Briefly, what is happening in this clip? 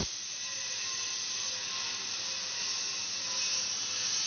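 Laser cutting machine cutting steel sheet.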